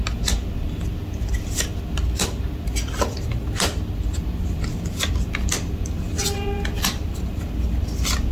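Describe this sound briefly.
Tarot cards being shuffled by hand.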